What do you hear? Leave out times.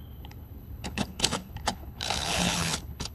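Fast typing on a 1925 Remington Model 2 portable typewriter.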